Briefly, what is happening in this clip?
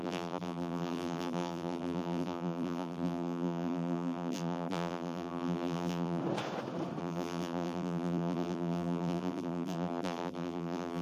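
Heavy forging machinery running steadily with a low hum, along with frequent irregular metallic clicks and clanks.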